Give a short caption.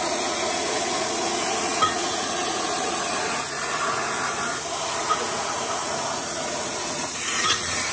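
Swift-Cut CNC plasma cutter's torch cutting steel plate, making a steady loud hiss of arc and air that breaks off and resumes a few times.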